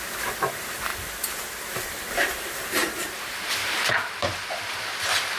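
Kong-bulgogi (bean sprouts, vegetables and meat in seasoning sauce) cooking in a pan with a steady light sizzle, broken by a few sharp knocks, the loudest two close together about four seconds in.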